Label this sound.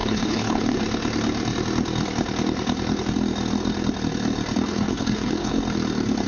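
outboard motor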